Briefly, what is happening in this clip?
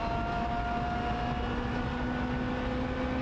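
Lotus race car's engine heard from inside the cockpit under hard acceleration, its pitch climbing in long pulls and dropping back at each gear change, over a steady rumble of road noise.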